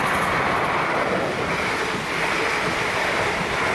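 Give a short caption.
Electric multiple unit running through the station at speed.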